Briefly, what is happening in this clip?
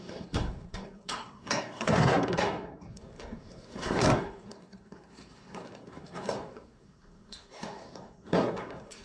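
Galvanized sheet steel being knocked and worked into a steel feeder frame with a hammer and by hand.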